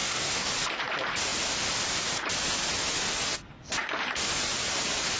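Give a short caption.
Loud, steady white-noise static hiss, cut by a few brief sudden gaps.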